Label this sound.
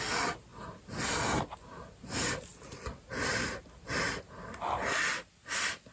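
blowing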